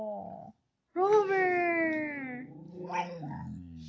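Siberian husky 'talking' back to the command to roll over instead of doing it: a short howling whine that slides down in pitch, then a longer one about a second in, trailing off lower and rougher near the end.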